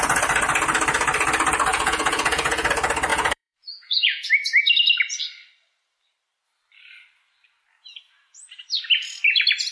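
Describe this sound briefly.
Tractor-like engine sound.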